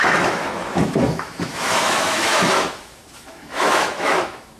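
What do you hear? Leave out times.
Handling noises while fitting a curved wooden skirting board: irregular rustling, rubbing and scraping, including plastic wrap crinkling as it is pulled off the board.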